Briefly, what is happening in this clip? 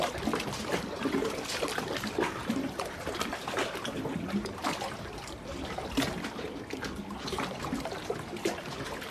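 Lake water lapping against shoreline rocks: a continuous run of small, irregular splashes.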